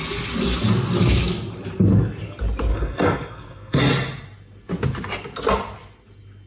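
Kitchen tap running with a steady hiss that stops about one and a half seconds in. It is followed by five sharp knocks and clatters of dishes and utensils handled at the sink and counter.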